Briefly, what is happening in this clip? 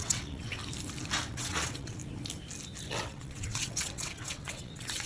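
A spatula stirring and working a wet lahmacun topping of raw minced meat, chopped parsley, peppers and onion in a glass baking dish. Faint, with many short, irregular strokes.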